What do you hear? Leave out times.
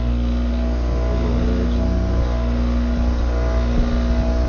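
Harbor Freight bench grinder running at speed with a steady hum while a lathe tool bit is sharpened on its wheel.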